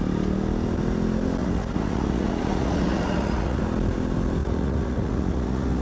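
KTM motorcycle's single-cylinder engine pulling steadily under acceleration, the bike gathering speed from about 30 to over 50 km/h, with wind rushing over the camera.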